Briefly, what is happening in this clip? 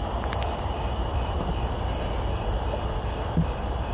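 A katydid stridulating, rubbing its wings together: a steady, rhythmic high-pitched rasping call repeated without a break.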